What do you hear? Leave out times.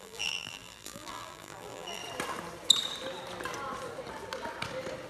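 Badminton rally on a wooden sports-hall floor: sharp racket strikes on the shuttlecock, with short high squeaks of court shoes on the floor. The hall is echoing.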